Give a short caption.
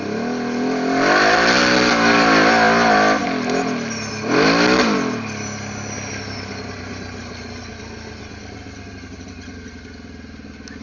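Quad bike (ATV) engine revving up and easing off as it is ridden.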